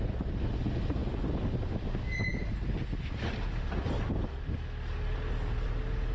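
Wind buffeting the microphone over a steady low rumble, with a short high beep or chirp about two and a half seconds in.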